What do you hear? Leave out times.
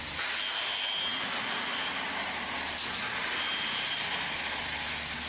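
Concrete block plant machinery running at the curing racks.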